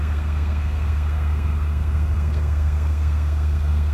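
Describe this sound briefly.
Outdoor city street ambience.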